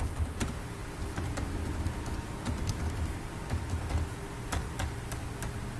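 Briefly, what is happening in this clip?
Computer keyboard being typed on in short, irregular runs of keystrokes, over a steady low background hum.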